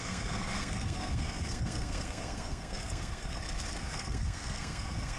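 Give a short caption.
Wind rumbling on the microphone while riding a Talaria Sting MX4 electric dirt bike over rough forest singletrack, with uneven low thumps from the bike jolting over the ground. The electric motor itself is almost silent.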